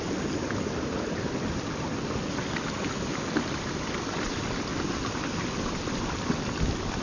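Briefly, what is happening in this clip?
Geothermal hot springs and mud pots bubbling and spitting, a steady dense sputter scattered with small pops.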